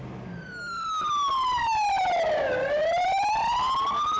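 Emergency vehicle siren, loud: one long wail that comes in about half a second in, falls slowly in pitch for about two seconds, rises again, and cuts off near the end.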